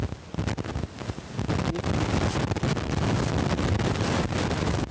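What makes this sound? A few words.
microphone noise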